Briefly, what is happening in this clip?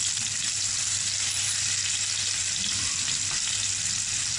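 Raw beef burger patties frying in butter in a frying pan: a steady sizzle, with a low steady hum underneath.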